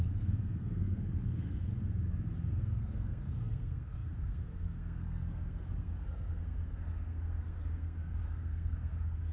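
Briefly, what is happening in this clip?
Town street ambience: a steady low rumble of traffic.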